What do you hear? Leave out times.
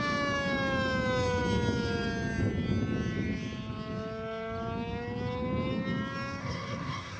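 Motor and propeller of a radio-controlled GeeBee profile 3D model plane droning overhead in flight, one continuous note whose pitch slowly swings up and down as it flies.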